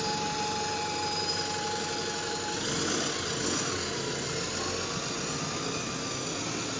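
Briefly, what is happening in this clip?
Double-decker diesel bus pulling away, its drivetrain whining steadily.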